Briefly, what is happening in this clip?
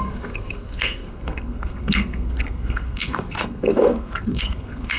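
A person chewing grilled freshwater eel, with wet lip-smacking and scattered short mouth clicks.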